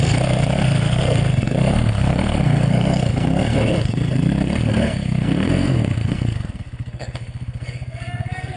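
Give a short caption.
Off-road dirt-bike engine running hard, its revs rising and falling as it works over rocky ground.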